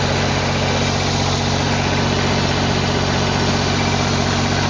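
The replacement diesel engine of a light tower generator, freshly installed after the old one was ruined by running on gasoline, running steadily at a constant speed. The engine is loud and close.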